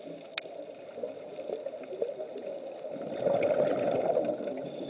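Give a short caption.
Underwater sound of a scuba diver breathing.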